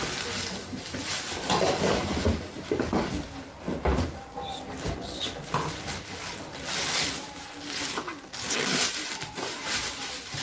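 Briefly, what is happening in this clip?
Plastic wrapping rustling and crinkling as it is pulled off a vacuum cleaner, with a few sharper crackles and handling knocks along the way.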